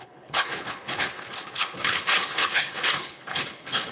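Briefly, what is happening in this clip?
Ratchet and 10 mm socket clicking as it backs out the inside door handle bolt. A few scattered clicks come first.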